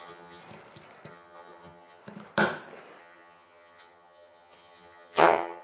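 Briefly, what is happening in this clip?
Rustling as a fabric knife sheath and its straps are handled.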